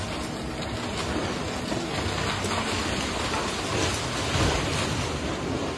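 Hydraulic excavator demolishing a wooden building: a continuous clatter and crunch of splintering timber and falling debris over the machine's engine, heaviest about four to five seconds in.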